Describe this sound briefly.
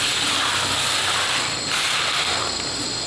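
A steady high insect drone.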